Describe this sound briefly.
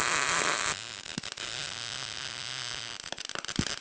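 Electric arc welding on steel: a steady crackling hiss.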